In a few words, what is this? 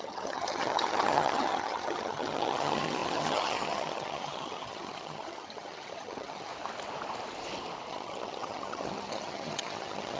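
waves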